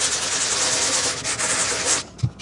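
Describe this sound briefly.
Primed MDF panel being denibbed by hand with fine abrasive.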